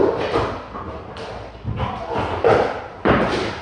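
A Malinois puppy's paws and a man's footsteps on a slippery laminate floor during heeling: a few sudden scuffs and thumps, the clearest about two and a half and three seconds in.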